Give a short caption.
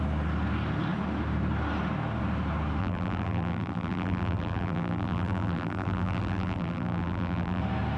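Two M62 diesel locomotives running under power with a freight train, their two-stroke V12 diesel engines making a steady low drone that pulses unevenly.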